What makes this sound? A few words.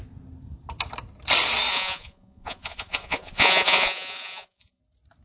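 power tool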